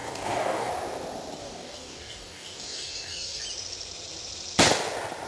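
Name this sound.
revolver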